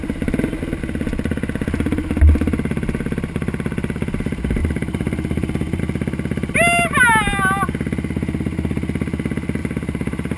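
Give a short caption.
Dirt bike engine running while riding a rough off-road trail, heard from a helmet-mounted camera, with scattered knocks from the bike over the ground.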